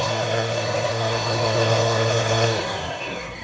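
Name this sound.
vacuum cleaner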